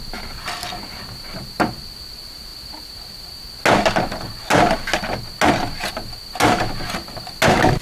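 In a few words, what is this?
bamboo poles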